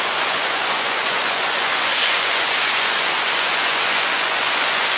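Aerosol spray can of filler primer hissing steadily in one long, unbroken spray, held close: a light dust coat going onto a car roof.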